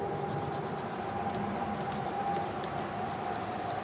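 Cloth wiping and rubbing over a car's dashboard and steering wheel: a soft, steady scrubbing with small scratchy clicks.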